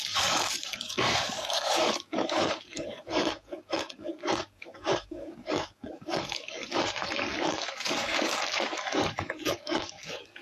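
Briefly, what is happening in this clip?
Frozen ice chunks coated in matcha powder being bitten and chewed.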